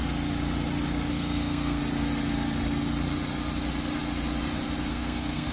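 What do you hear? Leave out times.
Wood-Mizer LT35 hydraulic portable sawmill running.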